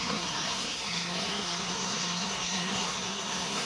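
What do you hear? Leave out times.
Electric angle grinder running continuously as it cuts into a concrete wall.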